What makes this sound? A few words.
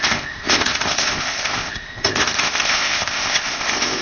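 wire welder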